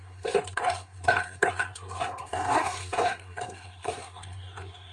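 A metal spoon stirring dry raw rice in a pan as it is dry-roasted: a run of irregular scraping strokes with the grains rustling against the pan, over a steady low hum.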